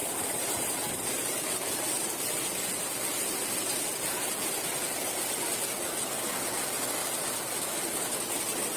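A tractor engine running with a tractor-driven Shaktiman-Grimme potato grader working, giving a loud, steady, unbroken mechanical running noise.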